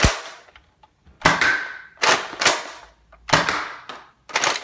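Nerf Modulus Tri Strike foam-dart blaster being fired repeatedly: a string of sharp clacks, several in a row about a second or less apart.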